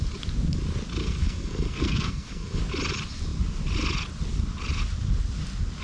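Domestic cat purring steadily and close up, with a soft rustle about once a second as a hand strokes the fur on its head.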